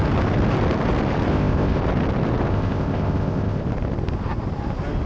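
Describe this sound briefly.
Heavy wind rush and tyre and road noise from beside the front wheel of a Porsche 911 GT3 lapping a race track at speed, with its flat-six engine running underneath. Short squealing tones come a few times during the hard braking.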